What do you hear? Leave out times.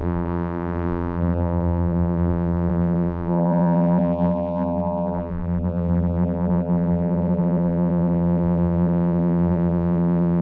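Car engine running at a steady speed under way.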